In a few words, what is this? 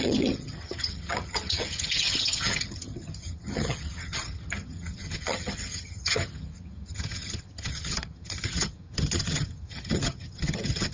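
makeup sponge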